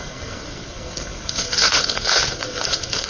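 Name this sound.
foil wrapper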